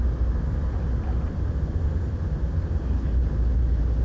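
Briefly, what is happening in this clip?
Amtrak California Zephyr passenger train running, heard from inside the coach as it rolls across a steel river bridge: a steady low rumble of wheels on track.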